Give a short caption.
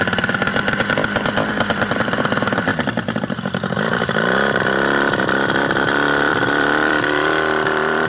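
700cc two-stroke boat engine running hard under way, loud and steady.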